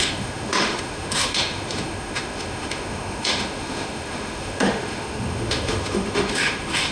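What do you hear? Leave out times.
Irregular clicks and light knocks of the emergency-stop handle's cable and metal circular connector being handled and pushed onto its socket on the back panel of a cryolipolysis machine.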